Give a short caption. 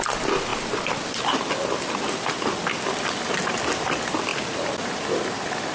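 Crisp, crackly crunching and chewing of deep-fried shrimp toast (menbosha), heard up close as irregular crunches.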